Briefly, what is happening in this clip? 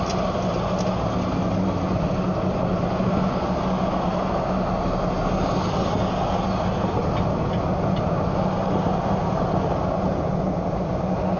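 Freight train going away down the track.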